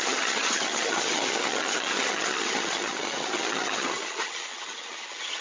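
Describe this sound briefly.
New York City subway trains running through the station, their wheels clattering over rail joints and switches.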